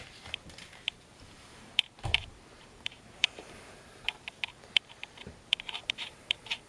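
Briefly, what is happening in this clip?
A cat batting a foil ball about on a hardwood floor: scattered light clicks and taps from the foil and the cat's paws.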